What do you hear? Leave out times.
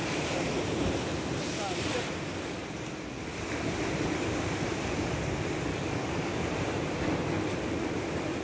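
Sea surf breaking against a rocky shoreline in a steady rush, with wind buffeting the microphone.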